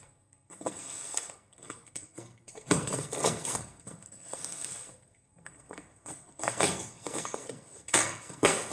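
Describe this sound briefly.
Cardboard box of books being opened and unpacked by hand: irregular rustling and scraping of cardboard and paper, with occasional knocks as things are moved.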